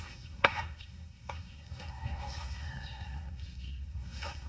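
A rooster crowing once, a faint drawn-out call starting about two seconds in, after two sharp knocks, the first of them the loudest sound here.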